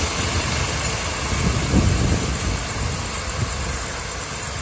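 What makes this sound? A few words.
train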